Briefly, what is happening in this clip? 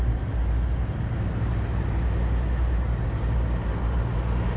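Semi-truck diesel engines running as big rigs pull away.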